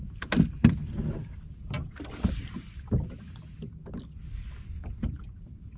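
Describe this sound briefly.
Sharp knocks and clatter on a small fishing boat's deck as a just-caught canary rockfish is handled and unhooked.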